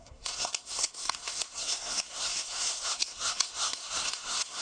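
Freshly roasted chickpeas and roasting sand rattling and hissing in a metal bowl as it is shaken to sift the sand from the chickpeas. It is a dense, fast rattle of many small clicks that starts about half a second in.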